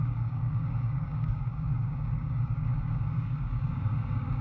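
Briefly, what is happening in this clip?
Loud, steady wind rumble over the microphone of a camera riding on a road bike descending at speed, mixed with the rush of tyres on asphalt.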